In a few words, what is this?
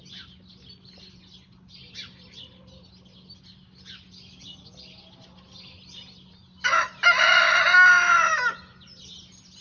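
rooster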